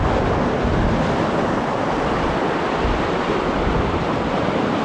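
Small sea waves breaking and washing over low rocks at the shoreline: a steady rush of surf and foaming water.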